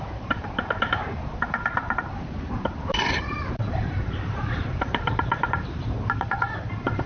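Steel bricklaying trowel tapping bricks down into the mortar bed: four quick runs of four or five light taps, each with a short metallic ring.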